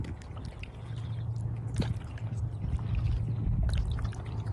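Steady low hum of a distant motorboat engine across the lake, over light water sounds at the shore, with a couple of faint clicks about two and four seconds in.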